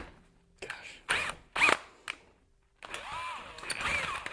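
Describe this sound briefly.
Power drill with a twist bit drilling through a mild steel bar clamped in a bench vise. First comes a string of short trigger blips, the motor whine rising and falling with each.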